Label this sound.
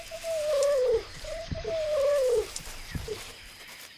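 dinosaur call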